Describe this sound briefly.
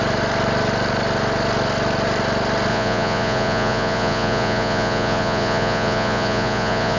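Briggs & Stratton Intek 18.5 hp single-cylinder OHV riding-mower engine running steadily, staying running on its own with a new spark plug in place of a fouled one.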